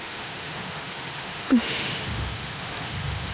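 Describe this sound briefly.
Steady heavy rain falling.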